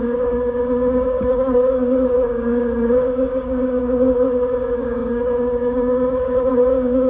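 A swarm of bees buzzing, a steady hum with a slightly wavering pitch, cutting in suddenly.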